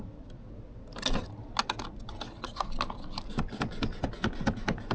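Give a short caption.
Sharp mechanical clicks and snaps of small parts being handled.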